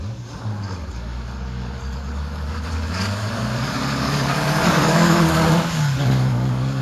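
Rally car racing past on a gravel stage: the engine revs and climbs in pitch as it approaches, gets loudest with tyre noise on the gravel about five seconds in, then drops sharply in pitch as it passes and pulls away.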